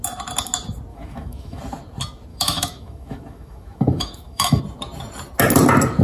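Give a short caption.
Irregular metallic clinks and clanks of a wrench working on steel bolts as they are tightened.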